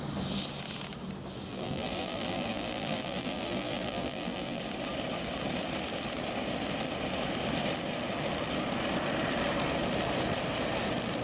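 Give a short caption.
A 200-gram cone fountain firework burning.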